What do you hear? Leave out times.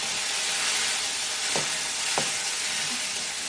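Chopped tomatoes sizzling in hot mustard oil in a kadai while being stirred with a flat spatula: a steady frying hiss.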